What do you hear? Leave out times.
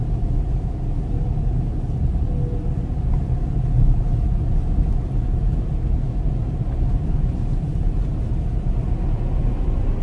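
Steady low rumble of a car's road and engine noise heard from inside the cabin while driving slowly through town.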